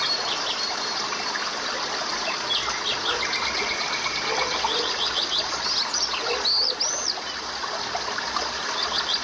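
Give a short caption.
Water rushing and splashing over rocks in a stream, a steady hiss, with songbirds calling over it throughout.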